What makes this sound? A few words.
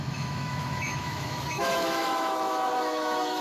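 train horn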